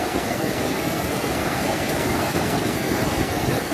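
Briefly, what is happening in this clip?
Breaking ocean surf: a steady, continuous rush of waves on the shore.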